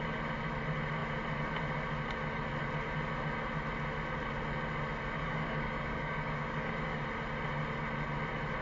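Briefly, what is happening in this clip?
Helicopter engine and rotor running steadily on the ground, a constant drone that does not change.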